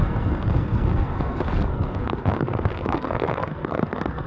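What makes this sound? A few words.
rain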